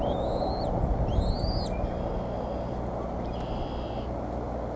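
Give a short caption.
Young bald eaglets peeping in the nest.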